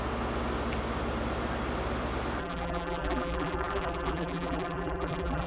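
Diesel engine of a Class 43 HST power car idling at a standstill: a steady low hum whose deepest part drops away about two-thirds of the way through.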